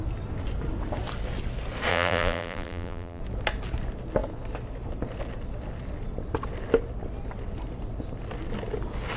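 A person sipping a drink from a foam cup, close to a clip-on mic. There is a brief rush of noise about two seconds in and a few sharp clicks.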